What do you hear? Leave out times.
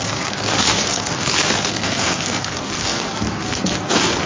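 Clear plastic packaging crinkling as it is handled.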